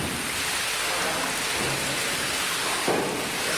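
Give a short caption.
Artificial waterfall: water running down sculpted rock steps and splashing into a shallow pool.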